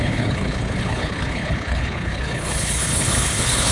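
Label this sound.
backhoe loader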